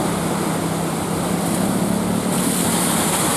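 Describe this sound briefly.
Inboard engine of an outrigger fishing boat running steadily.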